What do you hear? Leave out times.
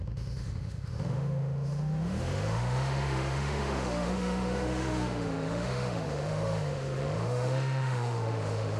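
Side-by-side engine idling steadily with one brief rev.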